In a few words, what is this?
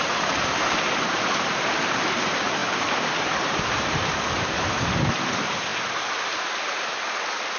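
waterfall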